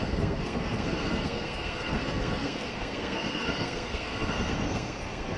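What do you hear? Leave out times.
A 12-car electric train passing close by at a level crossing, with a steady rumble of wheels on rail and running noise. The noise runs unbroken until the last cars go by.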